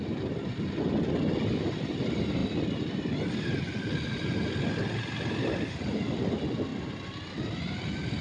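A vehicle engine running and moving along a road, its pitch rising and falling a little, under heavy wind rumble on the microphone.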